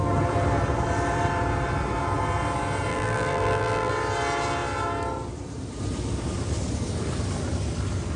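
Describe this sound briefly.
A Norfolk Southern freight locomotive's air horn sounds a chord of several tones.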